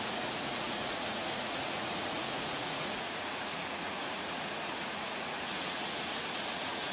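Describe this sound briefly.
A waterfall pouring in a wide curtain of thin streams over a rock overhang into a pool, heard from just behind the falling water: a steady, loud rushing hiss.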